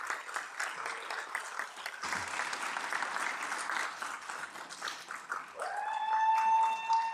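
Audience applauding in a council chamber. Near the end, a single high tone slides up and is held for about two seconds over the thinning applause.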